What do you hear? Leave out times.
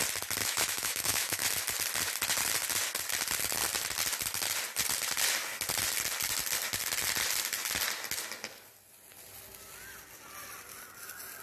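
Crackling cone fountain firework (a multi-colour ground fountain) burning: a steady rushing hiss of sparks.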